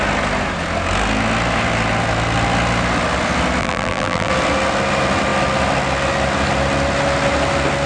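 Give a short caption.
Diesel engine of a small crawler bulldozer running under load as it pushes wet sludge, with a thin steady whine over the engine note.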